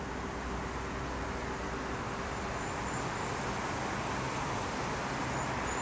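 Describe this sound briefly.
Steady city traffic noise: an even rushing hiss with no single vehicle standing out, growing slightly louder over the stretch.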